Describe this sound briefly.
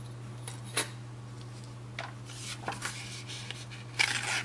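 Stainless-steel pocket knife blade slicing through a sheet of paper in a series of rasping cuts.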